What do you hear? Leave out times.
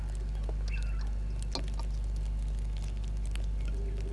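Steady low electrical hum on the outdoor camera's audio.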